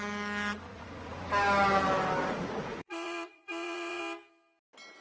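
Semi-truck air horn blasting twice over its engine rumble, the second, louder blast sliding down in pitch. Then a different horn, from the Rio Grande Southern 'Galloping Goose' rail motor car, toots twice briefly.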